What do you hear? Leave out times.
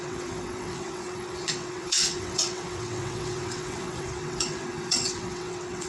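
A metal spoon clinking and scraping against a ceramic plate during eating, in about twenty scattered sharp clicks, over a faint steady hum.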